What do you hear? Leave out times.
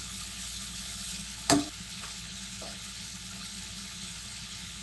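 Bell pepper strips sizzling steadily as they sauté in oil in a stainless steel skillet. Metal tongs click against the pan several times as the peppers are stirred and turned.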